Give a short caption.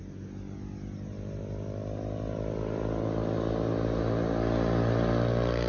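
Motorcycle engines approaching around a bend: a steady engine note grows louder.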